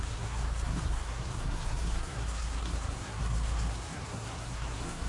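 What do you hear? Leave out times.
Steady rain ambience: rain falling on a surface as an even hiss, with a deep low rumble underneath.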